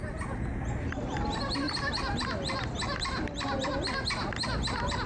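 Gray titi monkeys calling: a rapid series of short chirping calls, about five a second, getting louder about a second in.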